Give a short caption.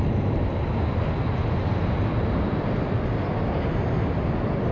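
Light-rail tram running through an underground tunnel, a loud steady rumble and rattle of wheels on rails heard from aboard the car.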